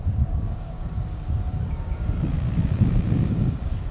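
Wind buffeting the microphone in an uneven low rumble, with faint high chirps above it.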